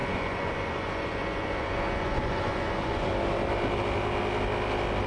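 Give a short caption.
Engine of the vehicle carrying the camera running at road speed, with wind rushing over the microphone.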